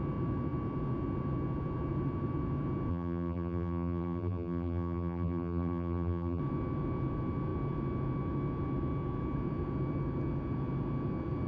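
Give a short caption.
Cabin noise of a Boeing 737 MAX 8 in flight, heard from a window seat beside the wing: the CFM LEAP-1B turbofans and airflow make a steady roar with a deep rumble, and a constant high whine runs over it.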